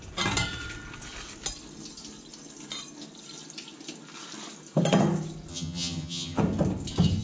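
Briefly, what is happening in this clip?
Water spraying from a hose-mounted spray nozzle onto stainless steel milking-machine parts and into a stainless steel sink, a lukewarm rinse to get the milk off before washing with soap.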